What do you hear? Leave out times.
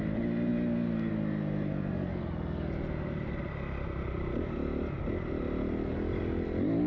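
Dirt bike engine under way, revving up and dropping back again and again as the rider accelerates and shifts.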